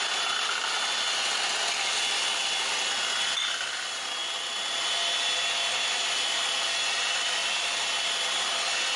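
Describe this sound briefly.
Electric hand mixer running steadily, its beaters whisking eggs and sugar in a ceramic bowl.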